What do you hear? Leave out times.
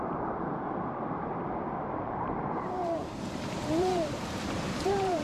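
Steady rush of flowing water from a stream or river.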